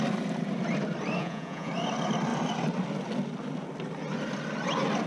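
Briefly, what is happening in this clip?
Redcat TR-MT10E electric 1/10-scale RC monster truck running on a 3S battery: the motor whine rises and falls as the throttle is worked, with tyres churning loose dirt.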